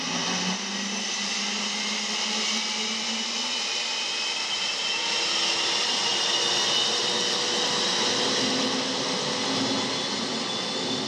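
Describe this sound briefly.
A GE LM1600 gas turbine, freshly rebuilt after heavy HP compressor damage, running on its test stand.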